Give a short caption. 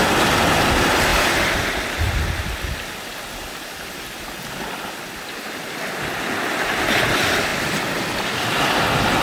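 Small waves breaking on a sandy beach and washing up the shore.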